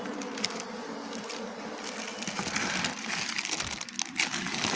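Asian honey bees (Apis cerana) humming steadily in an opened wooden box hive, with plastic sheeting crinkling over the top of the box.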